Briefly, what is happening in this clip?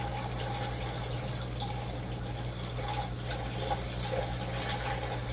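Water pouring steadily from a plastic container into a small glass aquarium, a soft continuous trickle and splash, with a steady low hum underneath.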